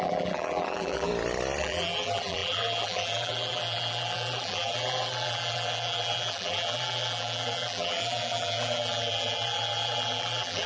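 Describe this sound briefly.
Large Stihl two-stroke chainsaw cutting through a log.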